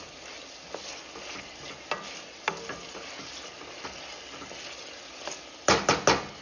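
Chopped onion, green pepper, garlic and bay leaves sautéing in corn oil in a stainless steel pot: a steady sizzle with a wooden spoon stirring and scraping through the vegetables, the onion not yet translucent. A quick run of loud knocks comes about five and a half seconds in.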